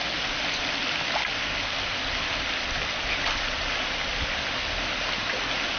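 River water running steadily, an even rushing hiss, with a couple of faint ticks.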